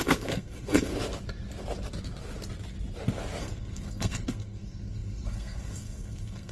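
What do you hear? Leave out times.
Round-point shovel digging in soil.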